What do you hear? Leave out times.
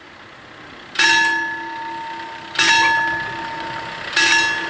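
The two warning bells of an Italian level crossing ringing.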